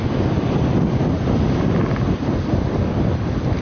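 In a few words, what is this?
wind noise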